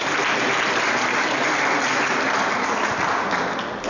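Audience applauding, a steady patter of many hands clapping that begins to die away near the end.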